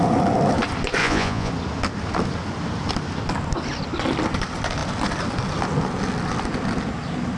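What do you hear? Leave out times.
Skateboard wheels rolling over rough concrete, coming and going in several runs, with a few sharp clacks of the board hitting the ground.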